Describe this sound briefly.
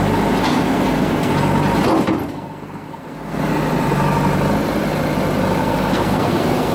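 Diesel engines of JCB 3DX backhoe loaders running steadily at close range, with a low throbbing beat.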